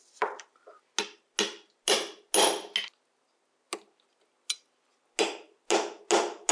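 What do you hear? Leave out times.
A hammer tapping a metal punch down onto a pocket watch case part on a steel bench block.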